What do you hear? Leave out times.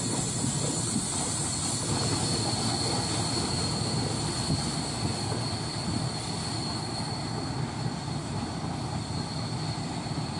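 Bangladesh Railway passenger coaches running away on a curve: steady wheel-on-rail rumble with a high, steady wheel squeal from the curve.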